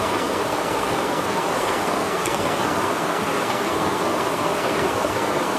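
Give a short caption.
Steady, even hiss of room noise with a faint low hum underneath and no other events.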